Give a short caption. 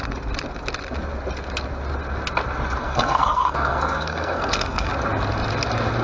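A car driving, heard from a dashcam inside the cabin: steady engine and tyre noise with frequent sharp knocks and rattles.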